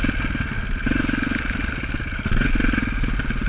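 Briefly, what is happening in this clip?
Big single-cylinder four-stroke supermoto motorcycle heard from on board, its engine rising and falling in pitch with the throttle and gear changes, with wind noise on the helmet microphone.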